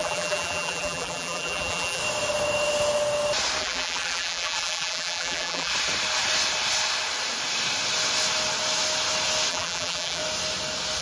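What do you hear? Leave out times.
Turbofan engines of taxiing regional jets whining steadily at idle over a constant rushing noise.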